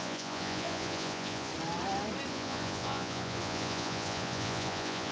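Steady rain, an even hiss throughout, with faint voices talking in the background.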